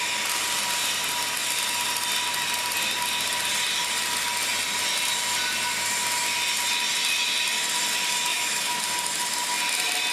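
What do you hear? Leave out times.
GZK4240 double-column automatic band saw cutting through a bundle of square metal bars: a steady, loud blade noise with a constant high whine running through it.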